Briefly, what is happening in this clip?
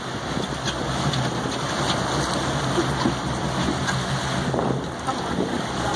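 A boat's engine running with a steady low hum, under wind on the microphone and the wash of choppy sea.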